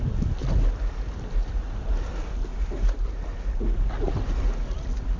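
Wind buffeting the microphone in a steady low rumble, with sea water slapping and splashing against the side of a small aluminium boat and a few short knocks.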